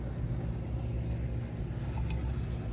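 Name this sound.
engine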